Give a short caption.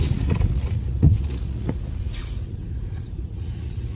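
Washworld Razor automatic car wash spraying water over the car, heard from inside the cabin.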